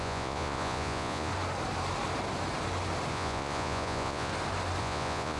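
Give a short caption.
Tour boat under way: its engine runs with a steady low drone beneath a constant rushing noise of water and wind.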